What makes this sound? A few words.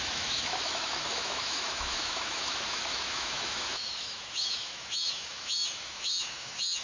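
stream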